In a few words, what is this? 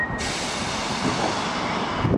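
electric tram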